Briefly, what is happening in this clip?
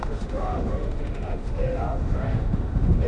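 Steady low rumble of a Chevrolet pickup truck driving, heard inside the cab.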